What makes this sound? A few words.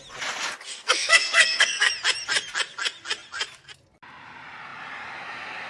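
laughter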